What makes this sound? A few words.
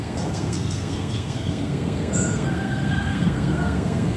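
bird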